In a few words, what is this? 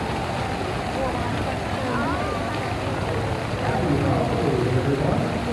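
crowd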